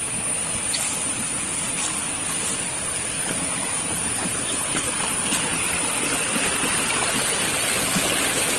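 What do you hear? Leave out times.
Steady high-pitched drone of insects over the rushing trickle of a small rocky forest stream.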